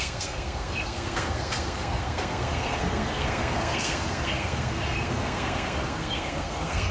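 Outdoor ambience: a low steady rumble with small birds chirping now and then and a few faint clicks. The sound drops out for an instant near the end.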